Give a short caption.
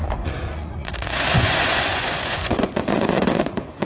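Fireworks display.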